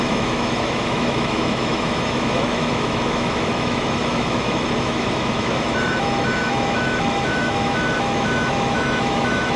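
A flatbed tow truck's engine idles with a steady hum. About halfway through, a warning beeper starts: an even, repeating beep that alternates between a high tone and a low one, about two pairs a second.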